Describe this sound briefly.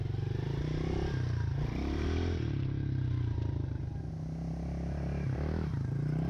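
Pit bike engine revving hard and easing off again and again as it is ridden over dirt jumps.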